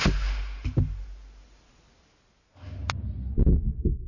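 .500 S&W Magnum revolver shot striking a pumpkin right at the microphone: a single very loud, sharp crack as the hollow-point bullet bursts the pumpkin, followed by a smaller thud just under a second later. Near the end come deep, muffled booms and thuds with no high end.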